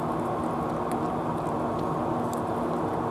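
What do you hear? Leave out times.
A steady mechanical drone with several fixed pitches, unchanging throughout. Over it come faint, scattered sharp ticks, which fit cats crunching dry kibble.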